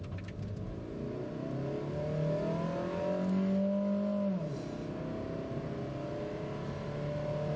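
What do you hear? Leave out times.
Kia Picanto 1.1's four-cylinder petrol engine accelerating at full throttle, heard from inside the cabin with the windows open.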